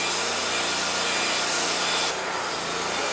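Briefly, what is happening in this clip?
High-pressure water jet from a Unimanix ARH-4070GDCS hot-water pressure washer blasting a metal plate to strip paint, stickers and rust.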